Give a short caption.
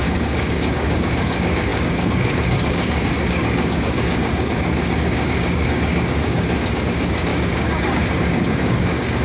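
Freight train of oil tank wagons rolling past as it pulls away from a brief station stop.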